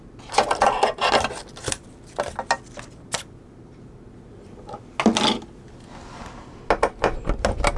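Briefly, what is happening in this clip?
Irregular clicks, taps and metallic clinks of small metal parts and tools being handled while an iMac is taken apart, with a few short scrapes.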